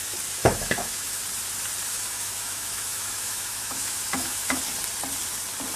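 Diced onion and zucchini sizzling in oil in a frying pan while being stirred with a wooden spoon. The spoon knocks against the pan twice about half a second in and scrapes lightly a few times later.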